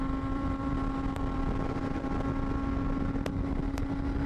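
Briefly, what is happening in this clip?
Sportbike engine running at a steady, constant rpm while cruising, its note holding one pitch throughout, with wind rushing over the helmet camera's microphone.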